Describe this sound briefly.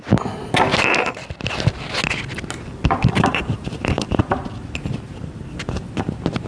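A clip-on lavalier microphone and its cable being handled and clipped onto a shirt. The sound is rustling and scraping.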